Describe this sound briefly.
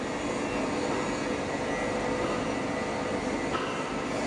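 Foam cutting machine running steadily as it slices memory foam into a 0.5 mm sheet: a loud, even mechanical running noise with a steady hum.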